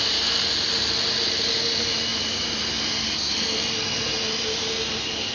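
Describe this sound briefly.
Z-scale model train running past.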